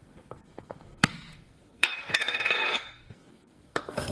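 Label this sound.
water pouring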